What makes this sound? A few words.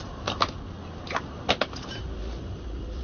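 metal fittings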